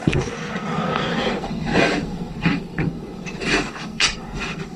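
Light handling noises: soft rustling with a few scattered clicks and taps, and one sharper click a little past four seconds in, as small metal drill bits are laid out on a tabletop.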